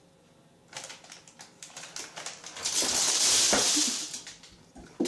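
A crinkly plastic cat-treat packet (Dreamies) rustling and crackling as a cat claws and drags it. It starts as scattered crackles about half a second in and grows to a loud crinkle in the middle, with one more sharp crackle near the end.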